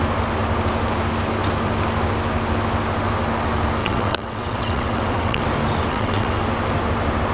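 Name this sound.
wind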